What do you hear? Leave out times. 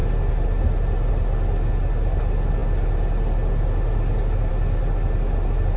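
Alexander Dennis Enviro500 double-decker bus's diesel engine idling at a stop, heard from inside on the upper deck as a steady low rumble.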